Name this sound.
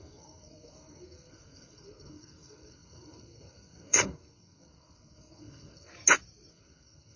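cricket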